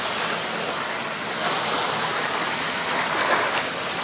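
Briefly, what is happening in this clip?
Small lake waves breaking and washing up a pebbly beach.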